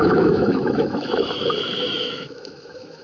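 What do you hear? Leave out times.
A scuba diver breathing through a regulator underwater.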